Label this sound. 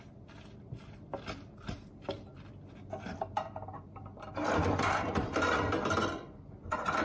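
fork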